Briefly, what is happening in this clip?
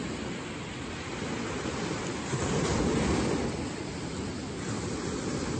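Small Lake Michigan waves breaking and washing up on a sandy shore, with wind buffeting the microphone.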